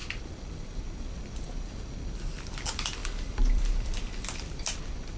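Chewing a mouthful of a 100 Grand bar (chocolate, caramel and crisped rice), with scattered short crunchy clicks. A dull low thump about three and a half seconds in is the loudest sound.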